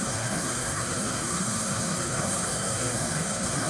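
Steady, even hiss of room tone with no distinct events.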